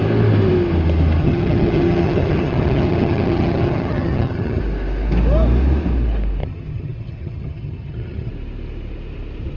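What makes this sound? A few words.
truck engine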